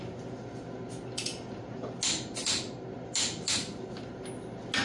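Sharp metallic clicks, several in pairs, from a wrench and socket on the cylinder head bolts of a Farmall 450 engine as the head is tightened down.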